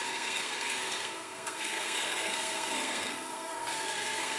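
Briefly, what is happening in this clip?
CNC lathe and workshop machinery running: a steady high whine over a broad hiss.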